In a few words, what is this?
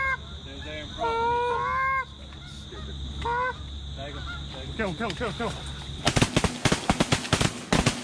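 shotgun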